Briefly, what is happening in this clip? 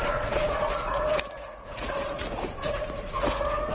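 A pack of rabbit hounds baying in full chase, several dogs' drawn-out cries overlapping one another, with sharp crackles of dry brush and twigs close by.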